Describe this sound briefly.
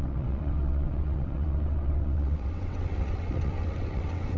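Road noise inside a moving car.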